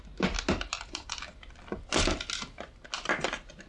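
Irregular clicks and knocks of banana-plug test leads being pulled out and plugged into multimeter sockets, with hands working a multimeter's range switch. The loudest knocks come about two and three seconds in.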